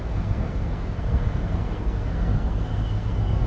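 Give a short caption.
Class 66 diesel freight locomotive running, a steady low engine rumble getting a little louder as it comes closer.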